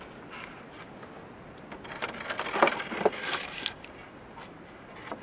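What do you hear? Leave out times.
Irregular knocks, clicks and scrapes of wood being handled, coming in three bursts with scattered single clicks between them.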